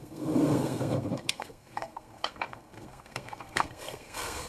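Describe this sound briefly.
Scattered small clicks and taps from hands handling jumper wires and a circuit board and typing on a computer keyboard.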